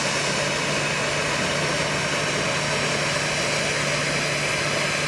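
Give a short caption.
Turbine noise from a Boeing 737-800 during engine start-up: a steady, loud rush with constant whining tones that hold unchanged throughout.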